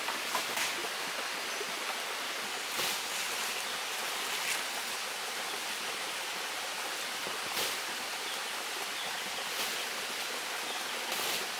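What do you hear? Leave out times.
Steady rush of running water, with scattered sharp snaps and crackles from sticks and dry leaves being handled on the forest floor.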